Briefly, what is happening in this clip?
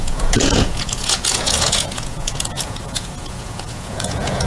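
A foil trading-card pack is torn open and the cards are slid out of the wrapper.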